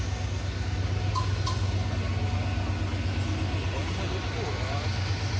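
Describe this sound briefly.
A diesel locomotive engine idling with a steady deep hum, with people's voices in the background.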